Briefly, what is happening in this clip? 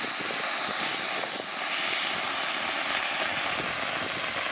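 Medium-sized anar (flower pot fountain firework) burning.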